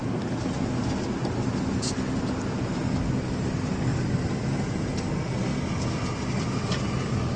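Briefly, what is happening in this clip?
A semi truck's diesel engine running with a steady low hum, heard inside the sleeper cab, with scattered short clicks.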